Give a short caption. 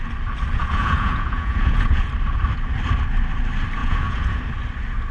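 Strong wind buffeting the kayak-mounted camera's microphone in gusts, a heavy low rumble that rises and falls, with choppy water sloshing around the sea kayak's hull.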